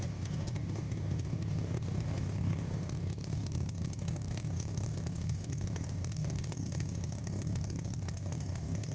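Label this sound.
motorcycle engine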